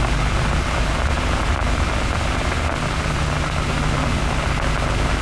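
Locust nerve cord recording played through an audio monitor loudspeaker: a faint steady hiss with a handful of scattered single clicks, the resting state of the nerve with no large impulses firing.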